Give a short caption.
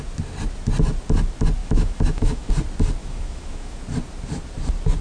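Colored pencil scratching on drawing paper in quick, short repeated strokes as fur is shaded.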